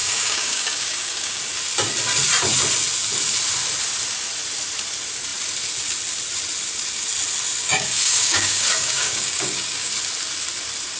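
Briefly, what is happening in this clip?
Fried potatoes with bacon and onion sizzling steadily in a cast-iron skillet, frying in butter. A metal spatula scrapes and clinks against the pan now and then as they are stirred and dished out.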